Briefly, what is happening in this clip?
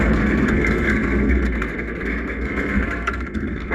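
Star-class keelboat under sail: water rushing and splashing along the hull and wind buffeting the microphone.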